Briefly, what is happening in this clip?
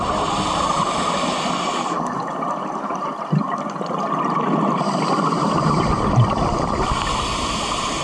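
A scuba diver breathing through a regulator underwater.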